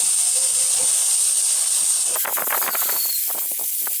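Thin bacon strips sizzling on a hot grill grate directly over burning charcoal, a steady hiss that turns to a hiss with quick fat crackles about halfway in.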